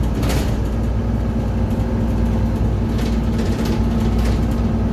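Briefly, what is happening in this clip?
Mercedes-Benz Citaro single-deck bus heard from inside the passenger cabin while under way: the diesel engine and drivetrain running, their pitch rising and falling as the bus picks up and changes speed. Interior fittings rattle and knock now and then.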